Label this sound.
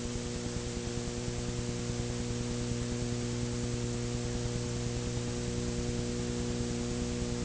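mains hum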